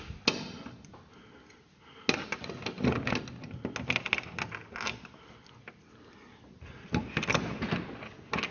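Light metal clinks and rattles of steel washers, lock washers and nuts being slipped onto carriage bolts and threaded on by hand, coming in clusters with short pauses between.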